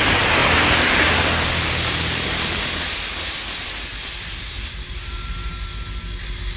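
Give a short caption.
Compressed air and condensed water blowing out through the opened relief (condensate drain) valves of a switched-off SCBA breathing-air compressor.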